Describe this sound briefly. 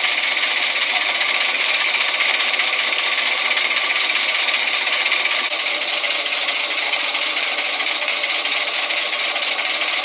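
PM Research No. 7 model steam engine running fast on steam from a copper boiler: a rapid, even mechanical beat from the piston and valve gear over a steady hiss.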